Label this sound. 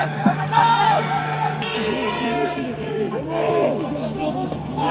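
voices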